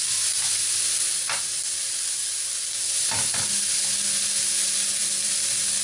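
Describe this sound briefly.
Mushrooms, onion and garlic sizzling in a frying pan, stirred with a wooden spatula that taps and scrapes against the pan.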